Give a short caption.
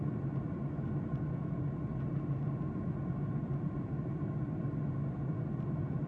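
Steady in-flight cabin drone of a Boeing 737-800 heard from a window seat over the wing: the low hum of its CFM56-7B turbofan engines and rushing airflow, with a faint steady whine.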